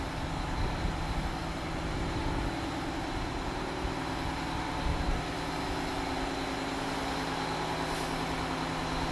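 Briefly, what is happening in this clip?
Diesel engine of an Oshkosh HET 8x8 heavy wrecker truck running at idle, its pitch rising and falling a little early on as the truck creeps into the shop bay.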